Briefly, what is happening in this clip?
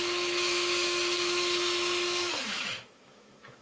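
Bosch electric blade coffee grinder running on coffee beans, a short extra burst to grind them finer.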